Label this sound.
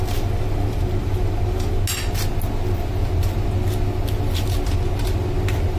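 spoon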